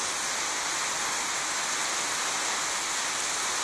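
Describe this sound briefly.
Heavy rain falling steadily in a thunderstorm, recorded on a cellphone.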